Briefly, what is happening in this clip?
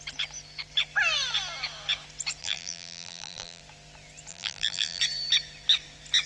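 Grey go-away birds calling in alarm.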